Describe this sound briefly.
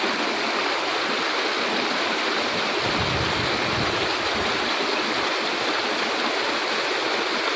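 Water rushing and splashing over rocks in a rocky stream at the foot of a waterfall, a steady rush.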